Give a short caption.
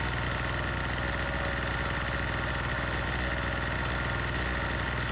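Chicago Electric 800/900-watt two-stroke portable generator engine running steadily.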